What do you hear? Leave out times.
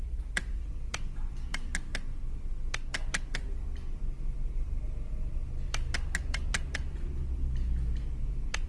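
Electrical relays of the Blinkenlights light installation clicking as they switch the lamps on and off: sharp clicks in quick runs of several, at irregular intervals, over a steady low rumble.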